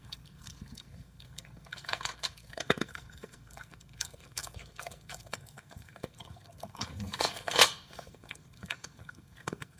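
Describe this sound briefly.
English bulldog eating from a bowl: irregular chewing and clicking.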